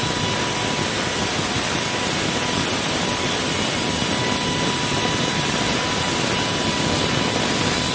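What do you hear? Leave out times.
Handheld rotary tool running at speed.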